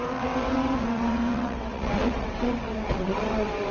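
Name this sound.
race car engine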